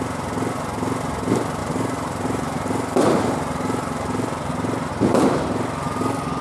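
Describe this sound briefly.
Fireworks going off: a faint pop.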